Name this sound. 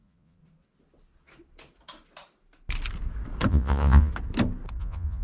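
zipper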